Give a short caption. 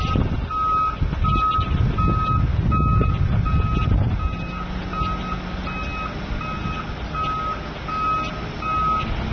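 Concrete mixer truck reversing: its back-up alarm beeps at a steady, even pace at a single high pitch over the running truck engine.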